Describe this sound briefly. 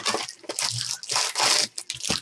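Foil wrappers of Bowman Chrome baseball card packs being torn open and crinkled by hand.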